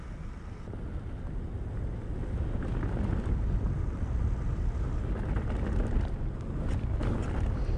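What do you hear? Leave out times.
Wind buffeting the camera's microphone together with mountain bike tyres rumbling over a grassy, rutted track, with short knocks and rattles from bumps.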